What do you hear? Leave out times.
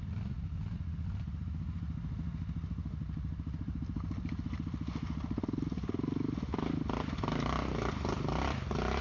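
ATV engine running under way, with clattering over rough ground.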